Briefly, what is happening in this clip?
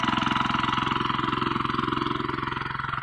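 Two-wheel hand tractor's single-cylinder diesel engine running steadily under load while working the soil.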